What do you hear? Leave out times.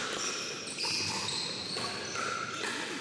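Pickleball rally on a hardwood gym floor: sharp pops of paddles striking the plastic ball, among many short, high squeaks of sneakers on the wood.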